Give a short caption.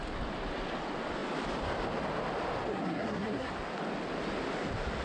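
Shallow seawater washing and lapping over a reef flat, with wind buffeting the microphone; a steady rush of water noise throughout.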